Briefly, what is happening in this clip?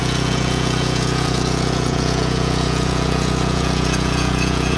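Yard Machines rototiller's small single-cylinder gasoline engine running steadily under load as its tines churn through the soil, an even, unchanging drone.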